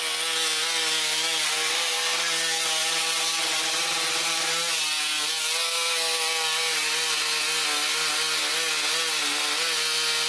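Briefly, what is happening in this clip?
Corded Dremel Velocity oscillating multi-tool with a 7-amp motor cutting into a wooden board, a steady pitched hum that wavers slightly in pitch under load.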